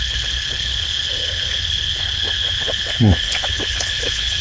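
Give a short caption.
Insects chirring steadily in two high, unbroken tones, with scattered short clicks and crunches of someone eating by hand.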